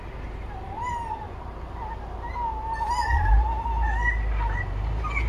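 Tawny owl hooting: a short wavering hoot about half a second in, then a longer quavering hoot a few seconds later. A low rumble comes in about halfway through.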